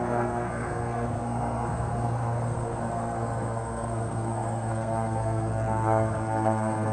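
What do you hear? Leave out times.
Crop-spraying airplane in flight.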